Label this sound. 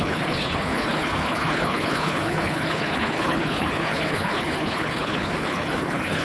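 ambient noise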